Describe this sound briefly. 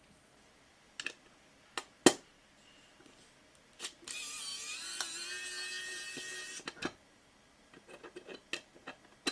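Small screws being backed out of a Seagate Barracuda hard drive's circuit board with a precision screwdriver: scattered sharp clicks and taps of the tool, screws and metal parts.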